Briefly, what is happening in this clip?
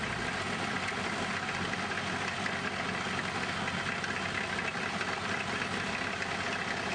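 Tractor diesel engine running steadily, driving a tractor-mounted AFT 100 heavy-duty trencher.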